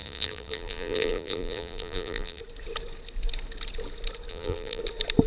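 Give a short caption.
Water swirling and bubbling around an action camera in its underwater housing, heard muffled through the case, with a hollow tone that swells and fades. Scattered sharp clicks come throughout.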